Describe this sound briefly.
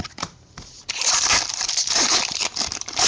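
Trading cards handled with light clicks and flicks.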